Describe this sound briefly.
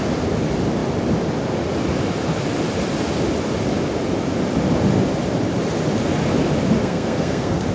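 Rough Black Sea surf breaking over and around shoreline rocks: a continuous rushing wash that swells and eases as the waves come in.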